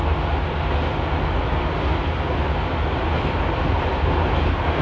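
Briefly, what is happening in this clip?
JNR 115 series electric train running along the line, heard from inside the car: a steady rumble of wheels on rail and running gear.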